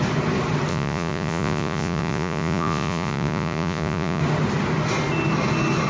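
A steady low hum with faint background noise, even in level throughout, with no distinct gulps or slurps standing out; a few faint high thin tones come in near the end.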